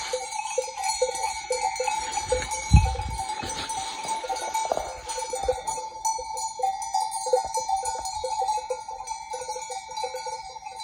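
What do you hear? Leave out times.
Bells on a grazing flock of sheep, clanking and ringing continuously in quick, irregular strikes over a steady ringing tone.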